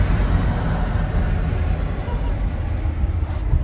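Steady low rumble of motor vehicles running, with no sudden events.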